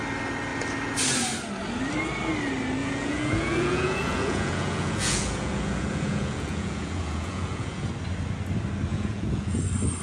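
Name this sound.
garbage truck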